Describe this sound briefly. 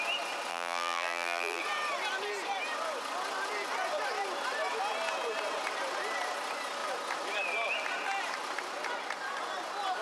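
Voices of a crowd of football fans, talking and calling out without clear words, over a steady hum.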